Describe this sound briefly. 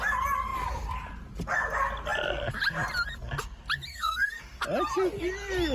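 A small Pomeranian-type dog whining and yipping over and over, its high cries rising and falling, with a few short barks mixed in: the dog is excited at arriving at its daycare.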